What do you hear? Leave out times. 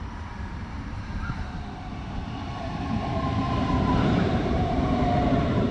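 Stuttgart S-Bahn electric trains at station platforms. First comes the rumble of a train pulling away.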